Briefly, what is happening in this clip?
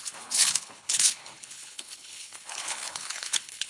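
Plastic toy wrappers being crumpled and squeezed by hand.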